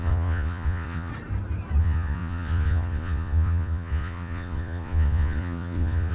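A large flock of wild geese, greater white-fronted and greylag geese, calling continuously as they fly over in a dense, overlapping chorus of honks and yelps. A low, uneven rumble runs beneath the calls.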